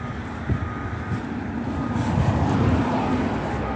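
A passing vehicle on the road, a noisy rumble that grows louder to a peak about three seconds in and then eases slightly.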